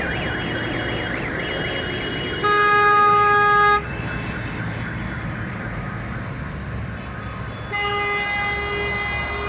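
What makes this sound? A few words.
tractor horn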